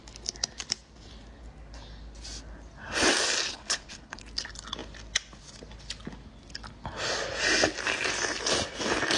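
Close-up eating sounds of raw marinated shrimp: wet clicks and chewing, with loud sucking slurps as the shrimp heads are sucked, once about three seconds in and again from about seven seconds on.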